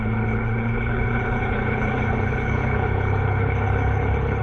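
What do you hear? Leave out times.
Ducati Multistrada motorcycle engine running at a steady cruising pitch under wind rumble.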